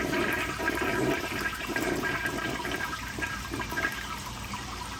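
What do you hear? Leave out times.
A 1973 Kohler Placid siphon-jet toilet flushing and pulling a small washcloth down its trapway.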